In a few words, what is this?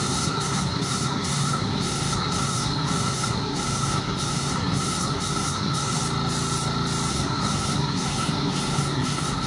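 airbrush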